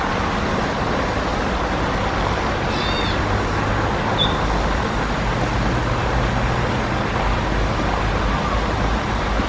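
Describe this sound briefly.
Steady hum of distant road traffic.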